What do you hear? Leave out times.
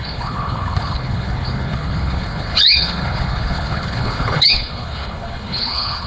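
Canary giving short, sharp rising 'cuit' call notes.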